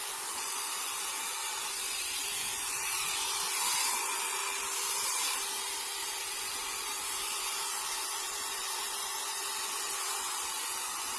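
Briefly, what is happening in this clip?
Nova NHP-8100/05 1200 W hair dryer running: a steady rush of air with a motor whine.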